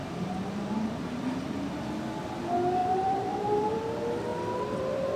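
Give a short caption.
Sydney Trains Millennium (M-set) electric train's Alstom IGBT-VVVF traction inverter and motors whining as the train pulls away.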